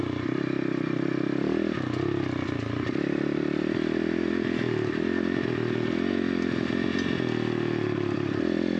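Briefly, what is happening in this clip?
Apollo RFZ 125cc pit bike's single-cylinder four-stroke engine running under load, its revs rising and falling again and again as the throttle is worked.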